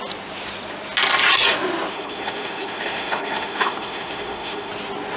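Hard plastic dog nail-file board being handled on carpet: a short rasping scrape about a second in that ends in a sharp clack, then faint scattered clicks and taps.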